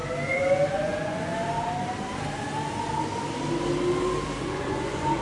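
Train running, with a whine in several tones that rise slowly in pitch over a steady rumble; a lower tone comes in about three and a half seconds in.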